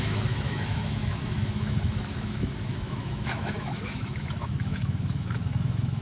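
A steady low motor hum with a hiss over it, and scattered faint clicks and taps from about three seconds in.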